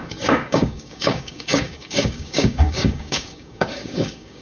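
Chef's knife slicing an onion on a wooden cutting board: a quick run of knife strokes hitting the board, about three a second, growing sparser and quieter toward the end.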